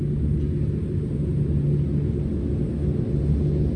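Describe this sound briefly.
A motor engine running steadily nearby, heard as a low hum throughout.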